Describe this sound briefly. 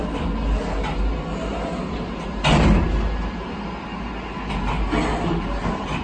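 Fadal VMC 15 CNC vertical mill running a Renishaw probing cycle: axis motors whirring as the machine moves the probe between touch points.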